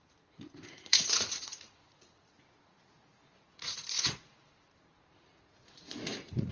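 Handling noise: short clattering, rustling bursts as plastic wire spools are touched and moved. The loudest comes about a second in, a brief one around four seconds in, and more near the end.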